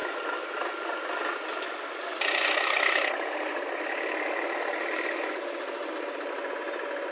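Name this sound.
tractor engine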